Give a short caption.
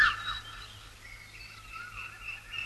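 Birds calling.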